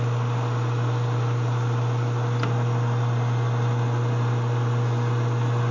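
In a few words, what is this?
lathe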